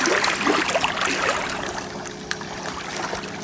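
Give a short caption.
Lake water lapping and trickling among the stones at the shoreline, in a run of small irregular splashes.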